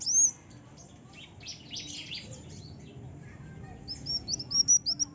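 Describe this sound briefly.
Female kolibri wulung (a sunbird) calling.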